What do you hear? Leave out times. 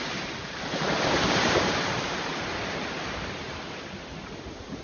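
Sea waves washing in.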